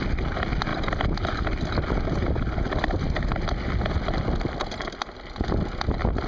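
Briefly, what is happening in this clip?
Mountain bike rolling down a loose, rocky gravel trail: continuous crunching of tyres over stones with many small knocks from the bike, and wind buffeting the microphone.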